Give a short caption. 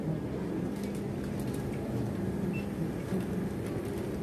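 Airport terminal ambience: a steady low hum over a wash of background noise.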